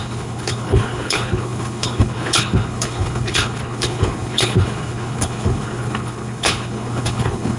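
Needle meat tenderizer pressed repeatedly into a raw ribeye steak on a plastic sheet, making sharp, irregular clicks about one to two a second.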